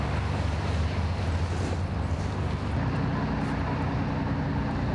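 A steady low motor hum with a rushing noise over it, its pitch shifting about two and a half seconds in.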